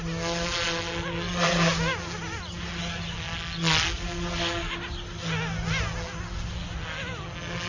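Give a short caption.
Small electric Goosky S2 RC helicopter in flight: a buzzing whine from its motors and rotors that shifts up and down in pitch as it manoeuvres, swelling in loudness several times as it comes closer.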